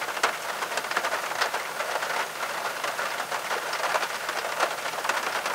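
Rain falling on a car, heard from inside the cabin: a dense, irregular patter of small drop taps over a soft hiss. Just before the end it cuts to a low steady rumble.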